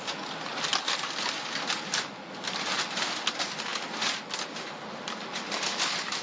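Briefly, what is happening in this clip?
Masking paper, plastic sheeting and tape being peeled and crumpled off a freshly painted truck door and fender, a continuous crinkling and tearing with many sharp crackles.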